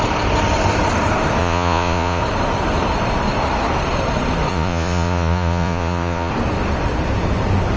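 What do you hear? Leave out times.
City street traffic.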